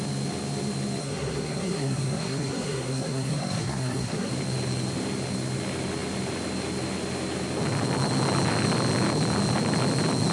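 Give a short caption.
Steady drone of a four-engine B-29 Superfortress's radial engines and propellers in flight.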